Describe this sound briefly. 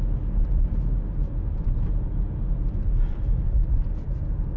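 Steady low rumble of a car driving on the road, heard from inside the cabin: tyre and engine noise at cruising speed.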